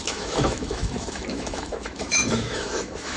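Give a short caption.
Close-up chewing and smacking of a mouthful of meat, with scattered short clicks as gloved hands pull meat and bone apart on a cooked sheep's head.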